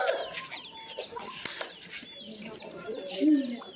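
Gamecocks, a Thai rooster and an Aseel, sparring and clucking. A loud call tails off at the start, and a short, loud low call comes about three and a half seconds in. Small birds chirp throughout.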